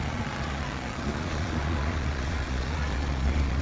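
Pickup truck's engine idling, a steady low rumble.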